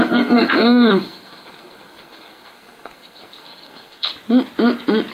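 A woman humming 'mmm' with a mouthful of pizza: a few rising-and-falling hums, a pause of about three seconds, then a click and a run of short, quick hums.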